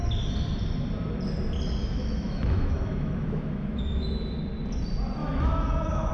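Basketball game sounds: sneakers squeaking in short, high-pitched chirps on the gym floor over the thud of running footsteps and the ball bouncing as it is dribbled.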